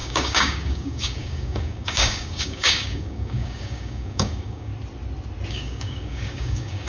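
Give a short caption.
Sleeved trading cards being handled on a tabletop playmat: scattered light taps and clicks as cards are placed, picked up and shuffled.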